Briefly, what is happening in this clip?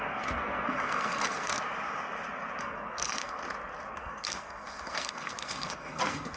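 Plastic roofing underlayment crinkling and crackling as it is handled and fitted around the base of a chimney, with several sharp clicks.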